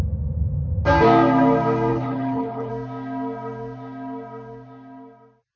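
A deep tower bell strikes once about a second in and rings out with many overtones, slowly fading, before cutting off suddenly near the end. Before the strike, a low rumble runs under the lingering ring of an earlier toll.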